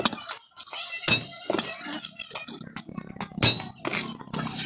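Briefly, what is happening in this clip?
Hammer blows on a steel tool held with tongs against a steel spade blade on an anvil.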